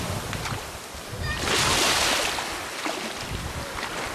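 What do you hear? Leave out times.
Small waves breaking and washing over the shallows of a sandy beach.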